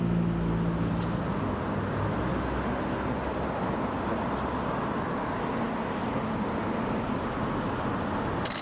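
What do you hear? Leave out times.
Steady street traffic noise from passing cars.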